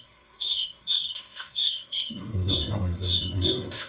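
Canary chick giving a rapid series of short, high begging cheeps, about two or three a second, each dipping in pitch, as it is hand-fed rearing food from a toothpick.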